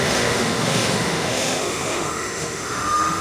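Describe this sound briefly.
Bench grinder running with a cloth buffing wheel while a steel hatchet head is pressed against it to polish it: a steady motor hum under a whine that slowly rises and falls as the pressure on the wheel changes.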